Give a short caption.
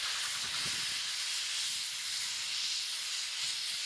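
Л-class steam locomotive standing with steam up, hissing steadily.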